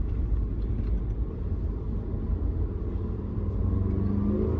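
Volkswagen MK7.5 GTI's 2.0-litre turbocharged four-cylinder, fitted with an intake, turbo muffler delete and inlet pipe and running a Neuspeed power module, heard on the road under a steady low engine and road rumble. About four seconds in the engine note rises as the car accelerates hard.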